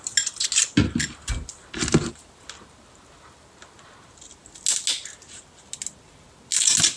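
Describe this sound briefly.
Kitchen scissors snipping the antennae off raw prawns, with the prawns handled over a stainless steel bowl: short, sharp snips at irregular intervals.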